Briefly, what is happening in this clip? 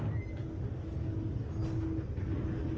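Ghost-train ride car running along its track: a steady rumble with scattered clicks and knocks, and a humming tone that cuts in and out throughout.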